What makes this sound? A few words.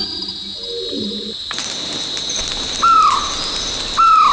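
bird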